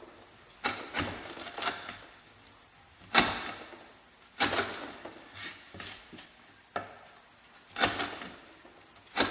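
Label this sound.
knife cutting rope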